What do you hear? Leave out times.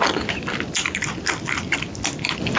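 Close-miked eating of a cronut: the flaky, layered croissant-doughnut pastry crackles and crunches in many small sharp bites and chews.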